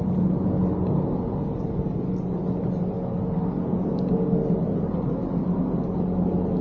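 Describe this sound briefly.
A steady engine drone, a constant low hum over a rumble, with faint scattered light ticks over it.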